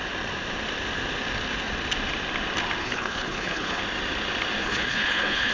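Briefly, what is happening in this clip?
Honda scooter engine running steadily at riding speed, with wind rumbling over the handlebar-mounted microphone.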